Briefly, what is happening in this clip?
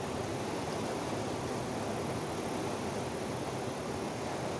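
Steady rushing of a fast river running over rocks and boulders.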